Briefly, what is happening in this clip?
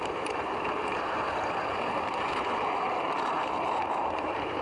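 Model train running along the track, heard from aboard a coach.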